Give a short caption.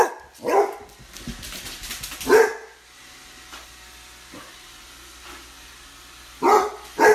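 Basset hound puppy barking over and over, short sharp barks in runs of two to four with pauses between.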